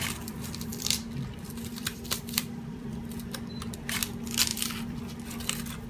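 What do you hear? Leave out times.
Kitchen scissors snipping through a king crab's gill filaments: a series of irregular, crisp snips and clicks, over a faint steady hum.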